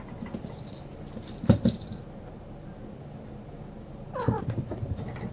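A domestic cat gives a short meow that falls in pitch, a little before the end. A sharp knock comes about one and a half seconds in.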